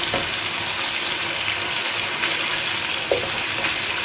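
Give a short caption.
Chicken pieces sizzling steadily as they fry in a sauce in a pan, with a few sharp ticks now and then.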